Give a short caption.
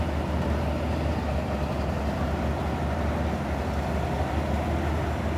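Engine-driven rice thresher running steadily.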